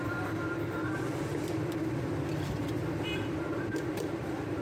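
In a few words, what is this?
traffic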